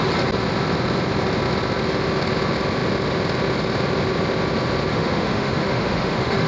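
Steady mechanical drone of a machine running in the shop, with a constant hum. It gets a little louder about six and a half seconds in, and there are a couple of faint knocks near the start.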